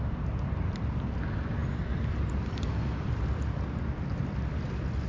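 Wind rumbling on the microphone: a steady low noise, with a few faint clicks scattered through it.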